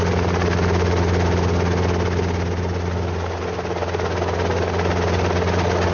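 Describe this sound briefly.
Helicopter running steadily overhead, a loud, even drone.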